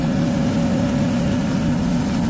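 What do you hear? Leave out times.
Steady low engine drone of a moving vehicle, heard from on board, with a faint steady hum above it.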